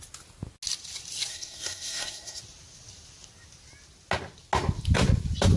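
Paper rustling as it is pushed into a clay stove's firebox, then a hatchet chopping kindling on the ground: four or five sharp strikes about half a second apart, starting near the end.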